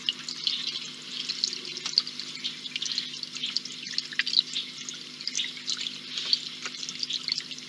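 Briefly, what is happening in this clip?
Water trickling and dripping from a small stone garden cascade into its basin: a steady run of small irregular drips, with a faint steady hum beneath.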